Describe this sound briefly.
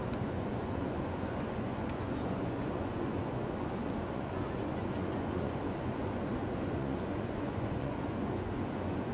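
Steady low rumble with a faint constant hum, typical of a cruise ship's engines and machinery heard from the open deck.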